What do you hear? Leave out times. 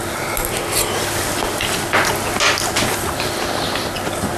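A man chewing a hot mouthful of cauliflower gratin: faint wet clicks and smacks of the mouth.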